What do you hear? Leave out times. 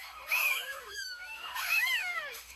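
A litter of newborn Jindo puppies crying and squealing, several at once, in overlapping calls that rise and fall in pitch.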